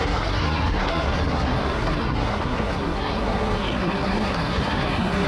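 Steady running noise of a moving auto-rickshaw, heard from inside it.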